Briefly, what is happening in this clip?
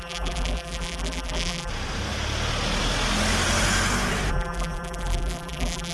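A box truck passing close by on the street.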